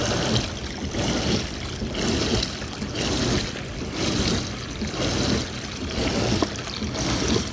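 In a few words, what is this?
spa pump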